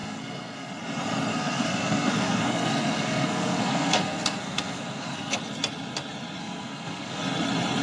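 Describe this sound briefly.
Butane canister torch burning steadily as its flame heats a brazed copper pipe joint on a freezer compressor, softening the joint so the pipe can be pulled free.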